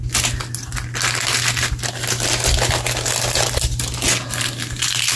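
Craft supplies being handled, with an irregular run of small crinkles and rustles that grows louder near the end, over a low steady hum.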